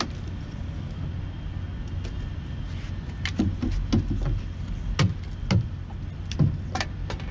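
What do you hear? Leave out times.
Steady low engine drone from a boat, with scattered sharp knocks and clatter of fishing gear being handled on the boat's deck.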